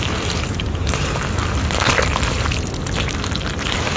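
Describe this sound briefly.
Bare hands digging and scooping in wet mud.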